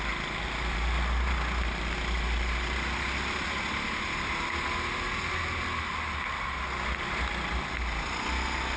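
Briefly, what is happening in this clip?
Go-kart engine running at speed, heard from a camera mounted on the kart, its pitch rising and falling through the corners, with a heavy low rumble underneath.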